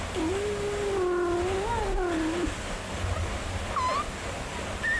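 Cats meowing: one long, drawn-out meow that falls in pitch at its end, then a short, higher cry about four seconds in and a brief high squeak near the end.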